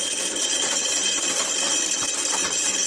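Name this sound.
deer feeder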